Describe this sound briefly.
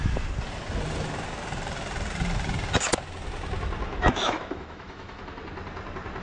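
Low rumbling noise on a handheld camera's microphone while walking across a dirt field.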